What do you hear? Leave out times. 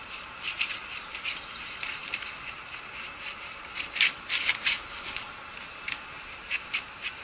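Newspaper crackling and rustling as it is handled and pushed down onto the edges of two carbon steel knives clamped in a vise, the blades slicing through the paper.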